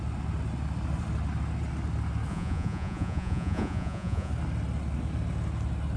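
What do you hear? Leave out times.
Farm tractor's diesel engine running steadily under heavy load, pulling a loaded trolley through a soft, muddy paddy field where the rig is bogging down.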